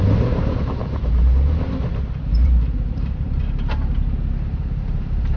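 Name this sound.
car engine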